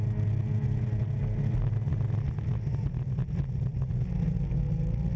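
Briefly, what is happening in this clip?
Jet ski engine running hard, heard close from the craft itself, its pitch rising and falling again and again with throttle and turns. Water rushing and spray run under it.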